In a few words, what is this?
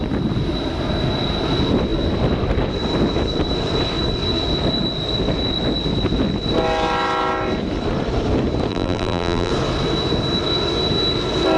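train horn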